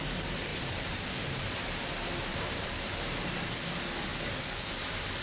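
Heavy rain falling steadily on tree foliage, an even hiss that holds at one level throughout.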